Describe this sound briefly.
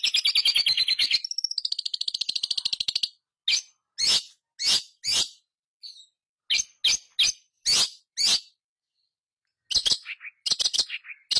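Long-tailed shrike (pentet) singing: long, fast chattering runs of high notes, broken by short sharp single calls and brief pauses.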